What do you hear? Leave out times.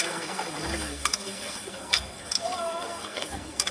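Noodles and vegetables stir-frying in a hot wok: steady sizzling.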